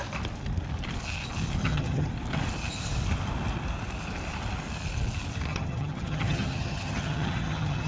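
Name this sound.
dog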